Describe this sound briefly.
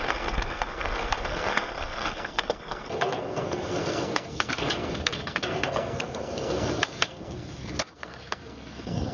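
Skateboard wheels rolling on concrete and asphalt, broken by sharp clacks from several tail pops and landings.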